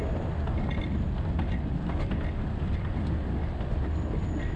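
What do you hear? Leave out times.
Alishan Forest Railway train running along narrow-gauge track, a steady rumble with light wheel clatter over the rails.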